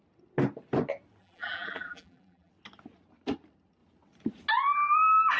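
Cardboard packaging handled as the boxed MacBook Pro comes out of its shipping carton: two sharp knocks, a short scraping rustle and a few light taps. Near the end, a woman's high, rising squeal of delight, the loudest sound.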